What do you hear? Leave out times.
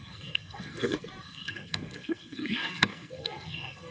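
People eating noodle soup, with quiet slurping and spoons clicking against the bowls now and then. A bird chirps briefly a few times.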